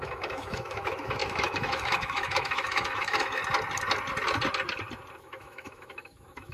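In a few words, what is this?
diesel engine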